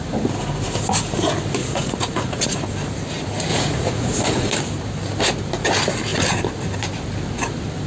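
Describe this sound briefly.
Paper and cardboard phone packaging being handled: a thin protective paper sheet crinkling and rustling, with scattered taps and scrapes of the box and its inserts.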